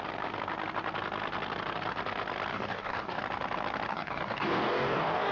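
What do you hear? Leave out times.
The Cannonball funny car's 484-cubic-inch Keith Black V8 runs with a rapid, rough crackle.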